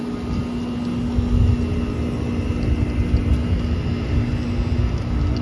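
A steady mechanical hum with a few held tones, over a low rumble of wind on the microphone.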